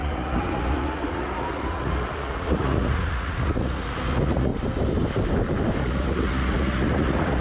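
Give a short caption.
Wolf Warrior electric scooter on the move.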